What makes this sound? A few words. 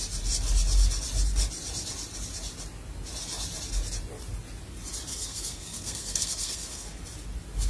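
marker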